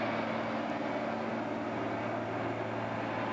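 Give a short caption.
John Deere diesel farm tractor pulling a sled under load, its engine note holding steady.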